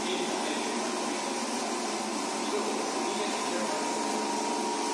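DC shunt motor and its coupled alternator running with a steady whir and a faint high whine, speeding up from about 1400 toward 1485 rpm.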